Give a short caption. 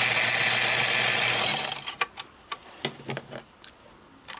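Singer Model 237 sewing machine running at speed, sewing a zigzag stitch through folded muslin, with a steady motor hum under the needle clatter.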